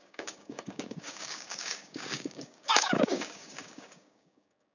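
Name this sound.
whipped cream can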